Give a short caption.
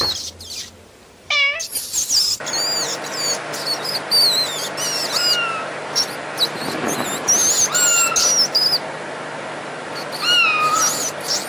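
High-pitched squeaks and short cries that fall in pitch, from a kitten playing with a caught mouse, coming in quick bouts with scuffling knocks between them.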